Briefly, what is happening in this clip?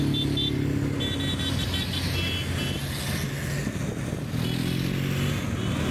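Motor vehicles of a convoy driving past, engines running steadily.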